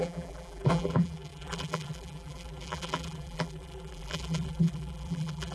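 Gap between the songs on a vinyl single: record surface noise with scattered clicks and pops, two louder pops about a second in, and a faint low hum.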